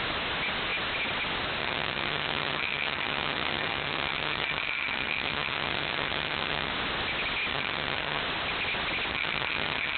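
Steady static hiss, with short runs of faint high chirping coming and going several times over it.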